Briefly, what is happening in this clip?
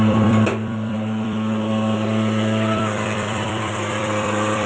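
Engine running at a steady speed, a low even hum.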